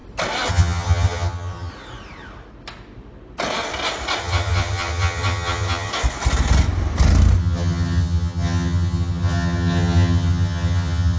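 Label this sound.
trowel engine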